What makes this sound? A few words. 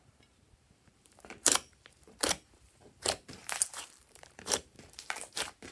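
slime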